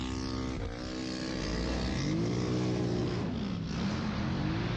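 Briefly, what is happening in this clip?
ATV engine revving as the quad accelerates.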